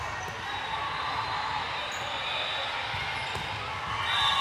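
Indoor volleyball rally: the ball thumps as it is passed and spiked, and players call out on the court. The voices get louder near the end as the point is won.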